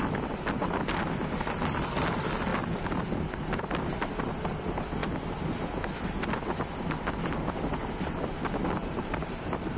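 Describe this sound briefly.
Wind rushing and buffeting over the microphone of a moving vehicle, with steady road and engine rumble beneath.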